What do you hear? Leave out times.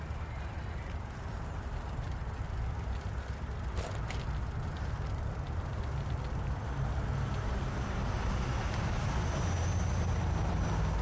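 Low rumble of wind and riding noise on a bicycle-mounted camera while cycling, growing steadily louder.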